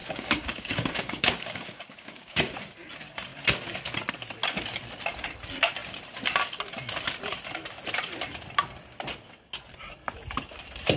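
Steel plate armour and weapons clanking and clashing as armoured fighters grapple and trade blows: irregular sharp metallic hits and rattles.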